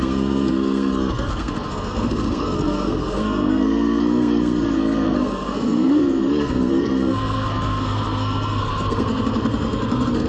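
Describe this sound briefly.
A dirt bike engine being ridden along a trail, revving up and easing off again and again. Its pitch climbs and falls with the throttle.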